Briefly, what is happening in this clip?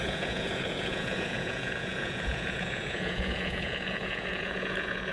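Hart 40V electric lawn mower ridden as a kart: its battery-powered drive motor and gears whining, with a wavering pitch, over the rattle of the plastic body and the wheels rolling on asphalt.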